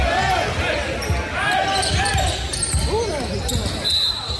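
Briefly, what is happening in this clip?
Basketball game in a gym: a ball bouncing on a hardwood court and sneakers squeaking briefly several times, under indistinct voices in a large echoing hall.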